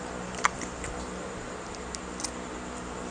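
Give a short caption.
A cooked prawn being peeled by hand, with scattered small clicks and crackles as the shell comes apart, over a steady low hum.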